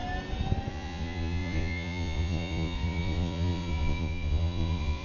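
MD500C helicopter's turbine engine spinning up during its start: a whine with several pitches that keeps climbing, then holds steady from about three seconds in, over a dense low rumble.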